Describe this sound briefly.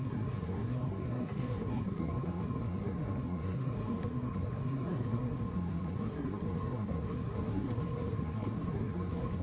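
Cabin noise of an Airbus A350-900 taxiing, heard from a window seat over the wing: its Rolls-Royce Trent XWB engines and cabin systems give a steady low rumble with a constant two-note hum.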